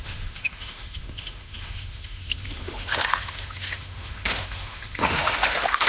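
Water trickling and sloshing over a steady low rumble, with louder splashes from about halfway through that are heaviest near the end.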